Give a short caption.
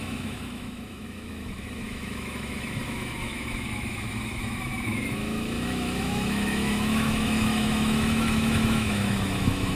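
Quad (ATV) engine running on the move along dirt tracks, its revs rising and falling repeatedly with the throttle.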